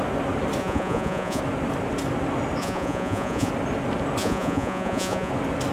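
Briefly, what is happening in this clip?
GE B23-7 diesel-electric locomotive, with its turbocharged V12 diesel, idling steadily.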